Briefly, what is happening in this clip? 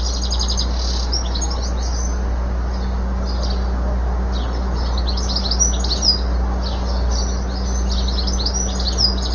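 House martins twittering: rapid, high dry chirps.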